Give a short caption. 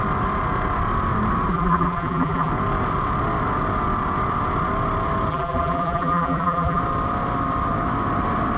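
A 305 sprint car's small-block V8 running hard at high revs, heard from the cockpit. The pitch stays steady apart from small rises and falls.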